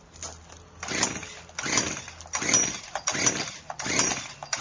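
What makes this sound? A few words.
edger engine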